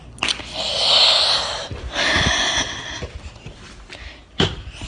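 Two long, noisy breaths close to the microphone, each lasting about a second, with a few sharp knocks, one near the start and two near the end.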